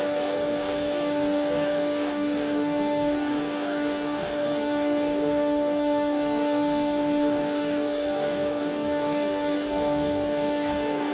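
CNC router spindle milling grooves into a wood panel: a steady pitched tone with its overtones held constant over the noise of the bit cutting.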